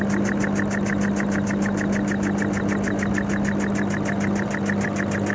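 Small acrylic single-cylinder compressed-air engine running steadily, its air exhaust and moving parts giving a rapid, even train of puffs and clicks, roughly nine a second, over a steady low hum.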